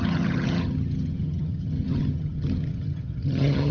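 Small single-cylinder four-stroke pit bike engine running under throttle, revving up briefly several times, with the strongest rise near the end.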